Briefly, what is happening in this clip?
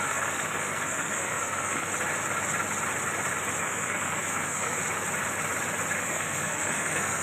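Marksan MS-1200 crawler combine harvester running steadily while cutting and threshing wheat: a loud, even din of engine and machinery with a steady low hum.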